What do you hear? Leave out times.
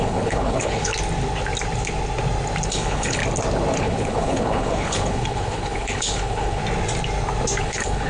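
Raw potato wedges being rubbed and swished by hand in a bowl of water: faint wet splashes, drips and squishes.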